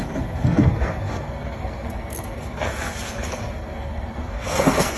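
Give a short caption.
Water lapping and sloshing against the hull of a small fishing boat.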